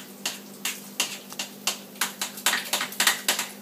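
Crisco shortening, sugar and water being mixed by hand in a bowl: irregular wet clicks and squishes, several a second, over a faint steady hum.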